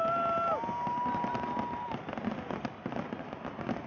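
Fireworks display crackling and banging in quick succession. Over it, in the first two seconds, two long held notes sound, the second higher, loudest at the very start.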